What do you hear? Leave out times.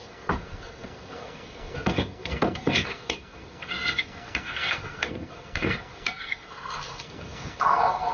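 A spoon scraping and clinking against a mixing bowl as the last of the pumpkin muffin batter is scooped out, with several sharp knocks.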